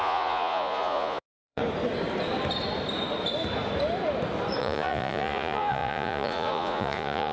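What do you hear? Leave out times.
Basketball game in a gym: a steady hubbub of crowd and player voices echoing in the hall, with a basketball bouncing on the hardwood court.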